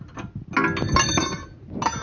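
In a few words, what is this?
hand tools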